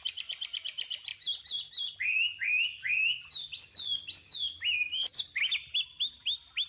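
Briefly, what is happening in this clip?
Layered songbird recording combining white-rumped shama (murai batu), wambi and trucuk ropel songs: a busy, nearly unbroken run of sharp chirps, quick down-slurred whistles and fast buzzy trills.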